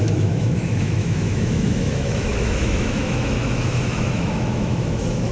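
Steady low rumbling noise, with a few faint clicks near the end.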